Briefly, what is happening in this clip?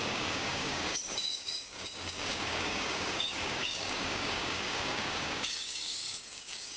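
Freight train of autorack cars rolling past, a steady loud noise of wheels on rail, with high-pitched wheel squeal coming and going several times.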